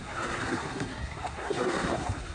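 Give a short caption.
Frogs calling in a fast, pulsing chorus.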